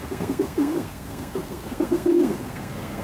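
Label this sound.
pigeon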